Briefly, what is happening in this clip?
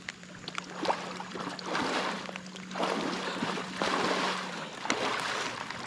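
A person wading through knee- to waist-deep river water, each stride pushing a swish of water, the strides getting louder as the wader comes closer.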